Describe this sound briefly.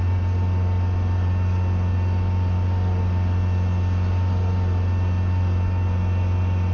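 Sidewalk snow-clearing machine's engine running at a steady speed, a constant low hum heard from inside its cab.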